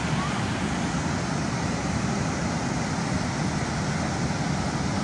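Muddy floodwater of a hill torrent in spate rushing past its bank: a steady, even rushing noise that doesn't let up.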